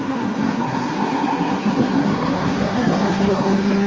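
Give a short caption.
DB Class 425 electric multiple unit pulling away, its traction motors whining in several tones that rise slowly in pitch as it gathers speed, over the steady rush of wheels on rail.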